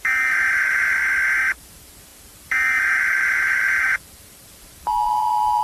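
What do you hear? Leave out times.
Emergency Alert System broadcast tones. A moment of TV static cuts off.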